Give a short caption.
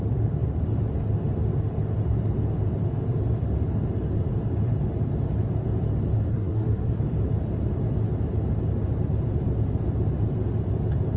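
Cabin noise of a CRJ-700 regional jet in flight: a steady, loud low rumble of airflow and its rear-mounted General Electric CF34 turbofans, unchanging throughout.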